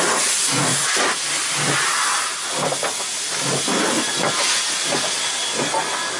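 SNCF 141 R Mikado steam locomotive moving off: steady steam hissing around the cylinders and running gear, broken by repeated exhaust chuffs, with the loudest blast of steam about a second in.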